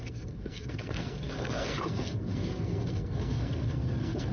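A cardboard box and its foam insert being handled as a shift knob is lifted out: scattered scrapes, rustles and small taps, with a sharp tap as it begins.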